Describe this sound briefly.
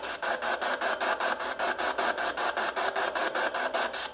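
PSB7 spirit box sweeping through radio stations.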